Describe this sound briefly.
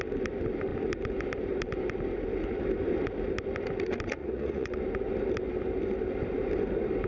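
Steady rush of wind and road noise on a GoPro Hero 3+ carried on a road bicycle at race speed, with many short sharp clicks scattered throughout.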